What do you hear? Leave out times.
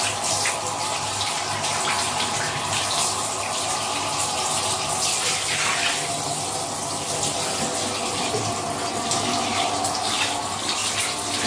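Handheld shower head spraying water steadily onto a small dog's wet coat and the tiled floor, with small splashes as the coat is rinsed.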